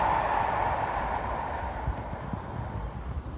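A long, breathy out-breath, as in a qi gong exhalation, starting suddenly and fading away over about three seconds as the arms are lowered.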